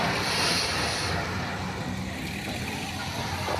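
A pack of road bicycles passing close by on a concrete road: tyre hiss that fades about a second in, over a steady low rumble.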